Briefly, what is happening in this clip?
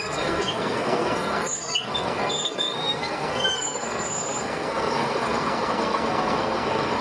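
Small diesel shunting locomotive running steadily close by, a constant engine drone.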